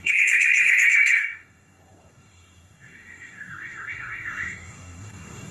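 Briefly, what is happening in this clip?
Yellow-vented bulbul (trucukan) singing.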